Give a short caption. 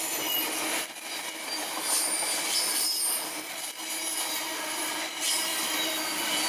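A long freight train of boxcars and refrigerated vans rolling past, its wheels on the rails giving steady squealing tones over the rolling noise. The sound dips briefly a few times.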